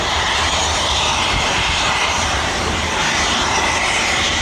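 Twin-engine business jet taxiing, its jet engines running steadily at low power with an even hiss.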